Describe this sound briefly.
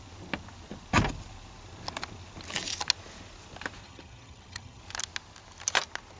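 Scattered metallic clicks, rattles and knocks as the steering wheel is handled and slid back onto the steering column shaft of a 1981 Ford F-150.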